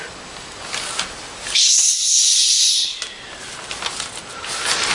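A man hissing through bared teeth: one loud, high hiss lasting about a second and a half. Fainter rustling follows near the end.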